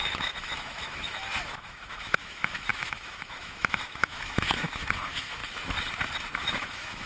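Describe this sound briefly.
Noise aboard a Melges 24 sailboat under way: wind and water rushing along the hull.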